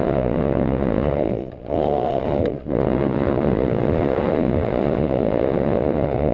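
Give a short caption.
Airflow buffeting the camera microphone in flight under a tandem paraglider.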